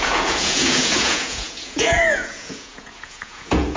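A bucket of dirty mop water poured onto a person below, a heavy splashing rush lasting about two seconds. It is followed by a short startled cry, and a thump near the end.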